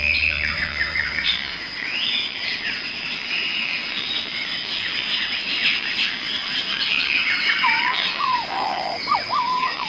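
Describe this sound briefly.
Small birds chirping and twittering in a busy background chorus.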